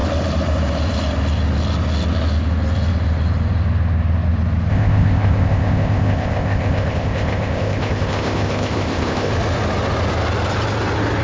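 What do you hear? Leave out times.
CSX diesel freight locomotives passing with a steady deep engine rumble.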